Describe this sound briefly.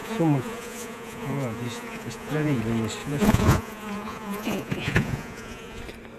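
Honeybees buzzing close around an opened hive as the comb is cut out, the pitch wavering as the bees fly near.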